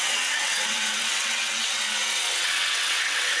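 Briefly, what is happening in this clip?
Angle grinder with a cut-off wheel cutting through a thick-walled steel roll-cage tube.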